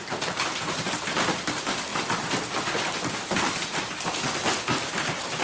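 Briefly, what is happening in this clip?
Heavy rain mixed with small hailstones pelting stone paving tiles: a dense, steady hiss of rain shot through with many sharp ticks of individual strikes.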